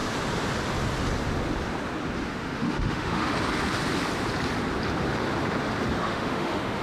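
Tropical-storm wind blowing hard and buffeting the microphone over waves washing in, a steady rushing noise; a brief low thump about three seconds in.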